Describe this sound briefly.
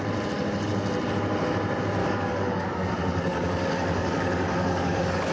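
EMD GP9 diesel locomotive's two-stroke engine droning as it pulls a freight train of covered hoppers past, growing gradually louder as it approaches.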